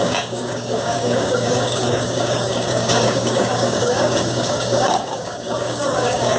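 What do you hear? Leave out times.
Electrolux LT15F top-load washing machine agitating a full tub of clothes in water.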